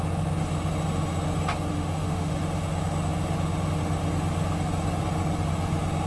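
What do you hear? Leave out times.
Heavy diesel engines of a bogged Komatsu D85ESS bulldozer and a SANY SY215C excavator working under load to free the dozer from mud.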